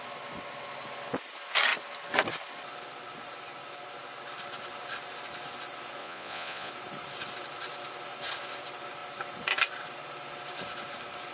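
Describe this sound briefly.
Hand work on a steel knife blank: rubbing and scraping with a few sharp clicks.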